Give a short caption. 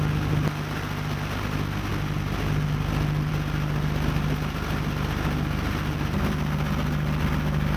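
Steady drone of a B-25 Mitchell bomber's twin radial piston engines in cruise, heard from inside the aircraft.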